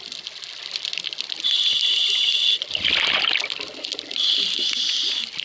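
Scuba diver's regulator breathing heard underwater: a hissing inhalation, a burst of exhaled bubbles about two and a half seconds in, then a second hissing inhalation, with scattered sharp clicks throughout.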